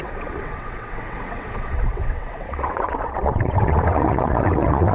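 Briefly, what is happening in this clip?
Muffled underwater noise heard through a camera housing: rushing and gurgling water with streams of air bubbles from the divers' regulators.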